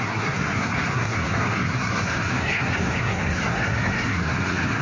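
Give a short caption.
A flock of several hundred domestic ducks quacking in a dense, continuous chatter as they forage.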